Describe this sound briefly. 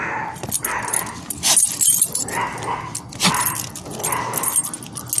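A small dog's metal collar tags jingling and clinking in quick irregular runs as the dog gets up and moves, with rustling of its harness and leash.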